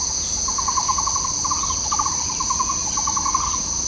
橫山鄉沙坑農路, Hsinchu County - a variety of birds sound
Morning in the mountains, forest, a variety of birds sound, Zoom H2n MS+XY